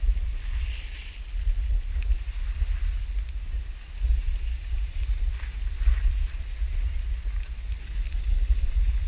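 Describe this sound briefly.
Wind buffeting the microphone: a gusty low rumble throughout, with a few swells of hiss.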